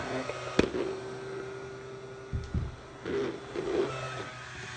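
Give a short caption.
Battery-powered hover soccer disc's fan motor running with a steady whine, its pitch dipping and recovering now and then as the disc glides. Several sharp knocks sound as the disc is kicked around.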